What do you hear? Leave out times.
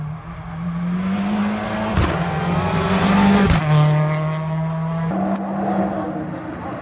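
Competition car engines driven hard uphill, one car after another: each engine climbs in pitch through the revs, drops at the gear changes and climbs again.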